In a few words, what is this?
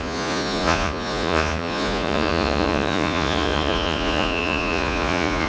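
tractor engine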